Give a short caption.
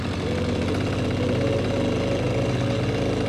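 Small engine of a motorized bike running while it is ridden.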